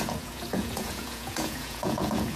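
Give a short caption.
Black spatula stirring chicken and mushroom pieces in a nonstick wok, with scattered scrapes and taps against the pan over a steady sizzle from the simmering food.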